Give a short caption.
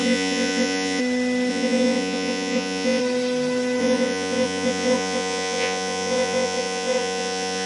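CNC router spindle cutting circular grooves into an MDF sheet: a steady whine that holds one pitch.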